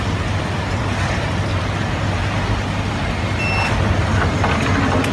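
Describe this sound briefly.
Steady low background hum.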